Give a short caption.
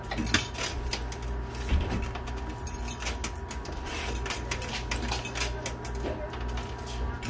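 Coin pusher arcade machine: coins clinking and clicking as they drop onto the moving pusher shelves.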